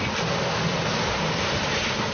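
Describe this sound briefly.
Steady loud outdoor noise at a demolition site: a rushing haze over a low hum.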